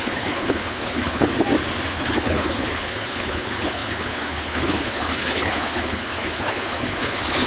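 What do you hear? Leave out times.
Wind buffeting the microphone over the rush of a boat's churning wake and the steady low drone of its engine.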